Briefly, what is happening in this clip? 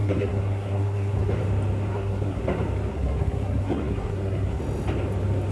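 Kintetsu Urban Liner Plus limited express running at speed, heard inside the carriage.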